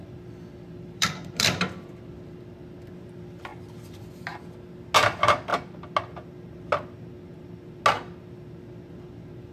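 Sharp clinks and taps of a glass measuring cup and hands knocking against the scale and espresso machine drip tray, about ten in all: a pair about a second in, a quick cluster around five seconds in, then single knocks. A faint steady hum runs underneath.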